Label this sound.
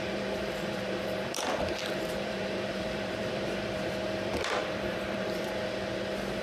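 clicks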